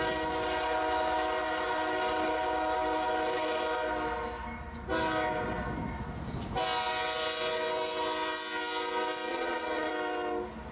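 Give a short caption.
CSX freight train passing close: the lead diesel locomotive's multi-tone air horn sounds a series of long blasts with one short blast among them, over the heavy rumble of the diesel engines.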